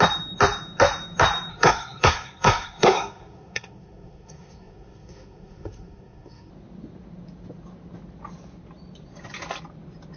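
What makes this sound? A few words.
knocking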